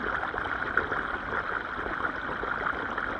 Utena, Lithuania, underwater at sinking pipe
hydrophones at the sinking pipe of the fountain